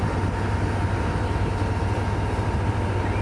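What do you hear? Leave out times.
KiHa E130 series diesel railcars idling at a standstill.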